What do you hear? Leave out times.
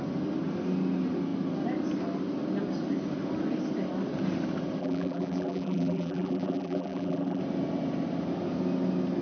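Cabin sound aboard a 2009 Orion VII NG diesel-electric hybrid city bus under way.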